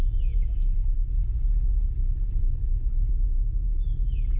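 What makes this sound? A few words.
birds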